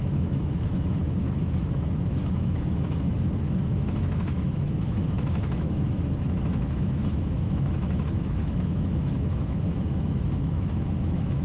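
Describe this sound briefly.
Steady low rumble inside the cockpit of an Airbus A380 rolling along the runway after touchdown.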